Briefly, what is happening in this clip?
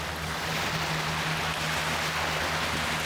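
Wind buffeting the microphone over choppy sea, in gusts with crackles, over a steady low engine drone.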